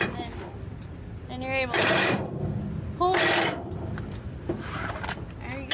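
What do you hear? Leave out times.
Trailer strap winch being let off with a steel winch bar: scattered metal clicks and knocks from the winch's ratchet teeth and pawl as the strap is loosened a tooth at a time.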